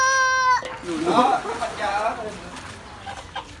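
A chicken being carried in a child's arms calling: one long, steady, high-pitched cry in the first second, then a run of shorter squawks that rise and fall.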